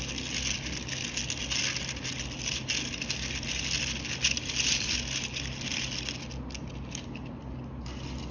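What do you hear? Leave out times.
Dry seashells clicking and rattling against one another as a mesh net bag of them is handled.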